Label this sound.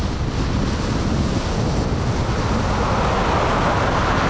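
wind noise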